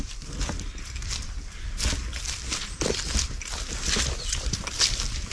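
Footsteps through grass and dry leaves: an uneven run of soft steps and crackles, a few each second.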